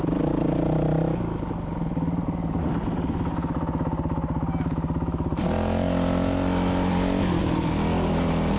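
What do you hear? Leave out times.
2019 Honda CRF450L's single-cylinder four-stroke engine running as the dirt bike is ridden along a rough trail.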